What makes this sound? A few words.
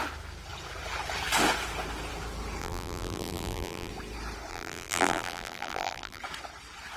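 water splash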